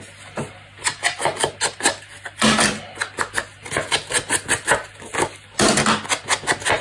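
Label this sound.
paper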